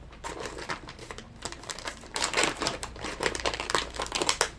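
Clear plastic lure bag crinkling as it is handled and opened, in quick irregular crackles that grow busier about halfway through.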